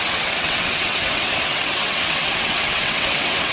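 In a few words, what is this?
waterfall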